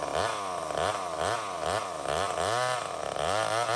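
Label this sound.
chainsaw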